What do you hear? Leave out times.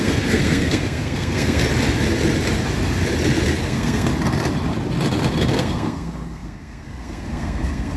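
Freight train of open box wagons rolling past: a steady rumble of wheels on the rails.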